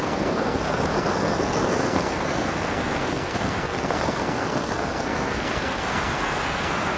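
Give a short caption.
Loud, steady wind noise on a microphone fixed to the wing of a hang glider in flight: the rush of air over the mic at flying speed.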